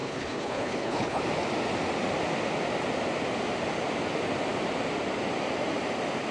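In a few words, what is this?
ocean surf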